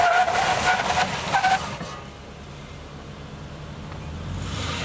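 SUV tyres squealing under a hard panic stop for about two seconds, the squeal wavering with a few short chirps, then breaking off. A low steady rumble follows as the vehicle sits at rest.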